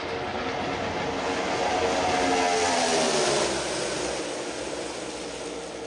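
A pack of NASCAR Cup Series stock cars passing at speed. Their V8 engines swell to a peak about two and a half seconds in, then drop in pitch as the cars go by and fade away.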